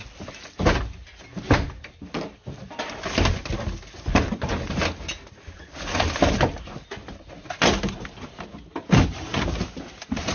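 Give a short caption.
Mazda RX-8 roof lining and interior trim being pulled out by hand: a run of irregular snaps, cracks, rustles and knocks as the moulded headliner panel is worked free.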